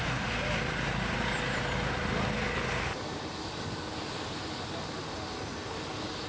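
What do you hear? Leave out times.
Eurocopter EC135 air-ambulance helicopter hovering low: steady turbine whine and rotor noise.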